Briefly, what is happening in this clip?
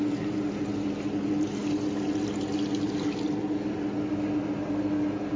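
Broth for chicken tinola bubbling at the boil in a stainless steel pot, over a steady low hum.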